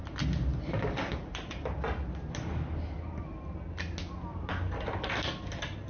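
Dry-erase markers being handled at a whiteboard: caps snapping off and on and markers knocked against and set down on the board's ledge. It comes as a series of sharp clicks, with a quick cluster about five seconds in.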